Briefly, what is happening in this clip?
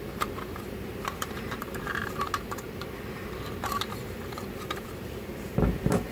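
LEGO Technic plastic parts being handled: hinged panels folded and pieces fitted together, giving scattered light plastic clicks.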